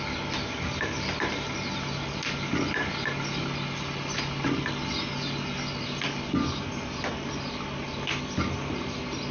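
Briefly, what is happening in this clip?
Wooden rolling pin rolling out paratha dough on a round rolling board.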